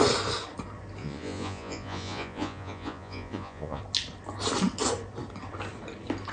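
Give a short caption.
Wet mouth sounds of a person eating rice and soupy sinigang with pork by hand: irregular chewing, lip smacks and small clicks.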